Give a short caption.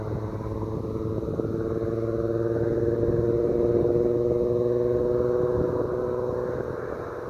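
2003 Volkswagen Jetta GLI's 2.8-litre VR6 engine and exhaust, fitted with a high-flow catalytic converter and Borla S-Type muffler, droning steadily as the car drives along at steady speed.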